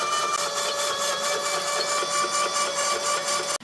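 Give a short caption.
A small motor running with a steady whine and a fast, even pulsing while the turf-equipment transporter trailer tilts under a Toro ProCore aerator.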